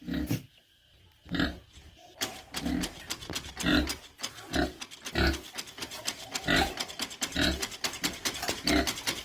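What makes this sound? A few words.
pig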